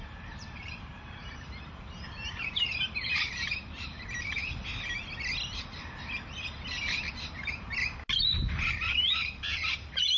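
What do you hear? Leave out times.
Birds chirping and calling, many short calls one after another.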